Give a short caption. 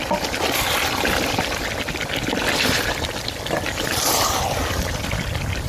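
A wooden spoon stirring potato chunks and chicken through oily masala in a large aluminium pot while they fry.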